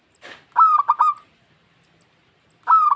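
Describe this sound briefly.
Zebra dove (perkutut) cooing.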